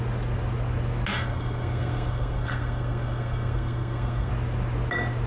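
A few sharp clinks of a plastic spatula against a glass mixing bowl, the loudest about a second in, over a steady low hum.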